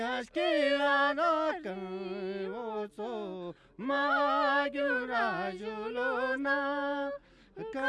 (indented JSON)
{
  "title": "5H7J+6C Leh - Leh - Ladak - Inde",
  "date": "2008-05-12 18:00:00",
  "description": "Leh - Ladak - Inde\ndans la cour d'une Guest House, un duo de musique folklorique.\nFostex FR2 + AudioTechnica AT825",
  "latitude": "34.16",
  "longitude": "77.58",
  "altitude": "3478",
  "timezone": "Asia/Kolkata"
}